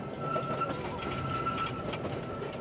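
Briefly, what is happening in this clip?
Open-car excursion train running along its track.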